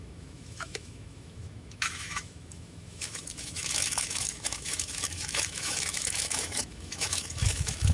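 Crinkling, crackling rustle of something being handled close by, thick for a few seconds from about three seconds in, with a couple of dull low thumps near the end.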